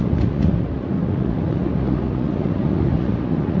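Steady road and wind noise heard inside the cabin of a Hyundai Tucson plug-in hybrid cruising at highway speed, with a constant low rumble.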